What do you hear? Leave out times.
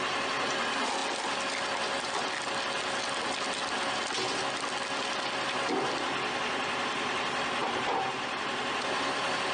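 Tractor engine running steadily while it drives a firewood processor, with a few faint brief clunks from the machine.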